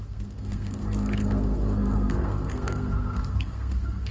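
Mini lop rabbit chewing and licking banana: faint, irregular wet clicks and smacks of its mouth on the soft fruit, over a low background hum.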